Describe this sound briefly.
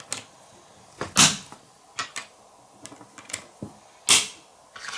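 K'nex plastic pieces clicking as rods and connectors are snapped together by hand, with irregular sharp clicks and knocks of parts on a wooden table, a few much louder than the rest.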